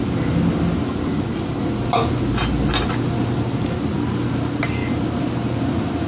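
A stainless steel milk-frothing pitcher knocks down onto a granite countertop with a short metallic ring, followed by a few lighter clinks of a spoon against metal and glass, over a faint steady low hum.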